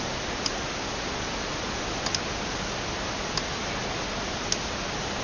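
Computer mouse clicks, about six short sharp ones, two of them close together near the middle, over a faint steady hiss.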